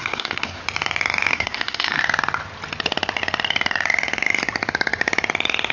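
An animal call made of rapid pulses, in three long stretches, its pitch wandering up and down.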